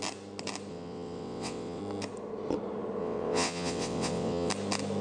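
Transformer stick welder at its maximum setting humming steadily, with irregular crackles and pops as a 3.2 mm electrode is struck and the arc sputters. The machine lacks the power to strike and hold a steady arc with this electrode.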